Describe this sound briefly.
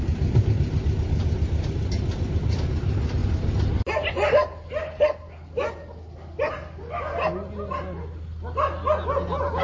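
Road traffic running steadily, motorcycles and vehicles passing.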